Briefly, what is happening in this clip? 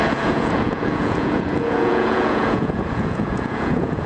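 Train noise: a diesel rail vehicle running, with rail and wheel noise.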